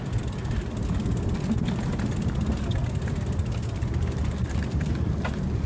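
Bicycle rolling along a plank boardwalk: the tyres rumble over the deck boards while the rear freewheel ticks rapidly as the bike coasts. There is a single sharp click near the end.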